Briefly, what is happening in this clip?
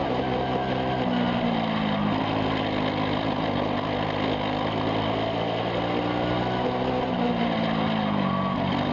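Briggs & Stratton Animal single-cylinder kart engine running hard in a caged dirt-track kart.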